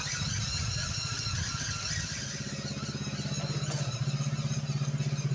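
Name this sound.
drone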